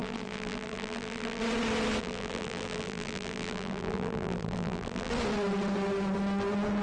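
FPV racing quadcopter's motors and propellers whining at a steady pitch under a rush of wind, heard from the camera on board; the pitch dips briefly past the middle as the throttle eases, then comes back up.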